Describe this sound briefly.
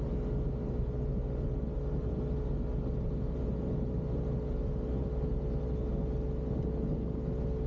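Yamaha Aerox 155 scooter's 155 cc single-cylinder engine running at a steady cruising speed. It holds a nearly constant note over a strong, even low rumble.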